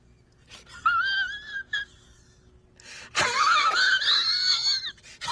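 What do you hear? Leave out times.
A person's high-pitched, wavering wheezy whine in three bursts.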